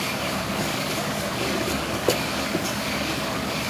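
A fork stirring egg into flour in a bowl, with a few light clicks of the fork against the bowl, the clearest about two seconds in, over steady background noise.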